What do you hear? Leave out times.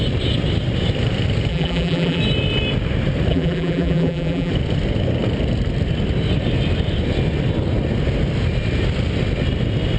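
Steady low rumble of a moving motorcycle: wind and road noise on a GoPro action camera, mixed with the bike's engine and the surrounding scooter and car traffic.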